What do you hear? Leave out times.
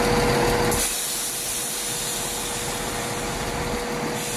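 Southern passenger train moving slowly through the platform.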